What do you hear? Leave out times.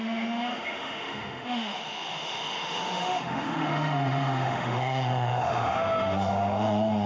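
Citroën Saxo rally car's four-cylinder engine being driven hard at a rally stage, revs climbing and dropping with several gear changes as it approaches.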